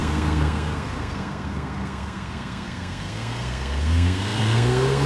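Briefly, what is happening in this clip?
Tuned cars accelerating past one after another, their engines revving up and dropping back in several rises.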